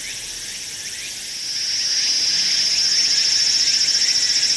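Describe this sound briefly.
Dense, steady chorus of insects shrilling high in pitch, in several layers.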